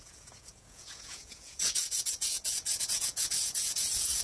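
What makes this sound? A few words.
aerosol spray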